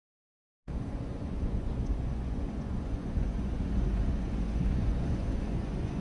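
About a second of dead silence at an edit, then a steady low rumble and hiss of a railway platform right beside a standing passenger train.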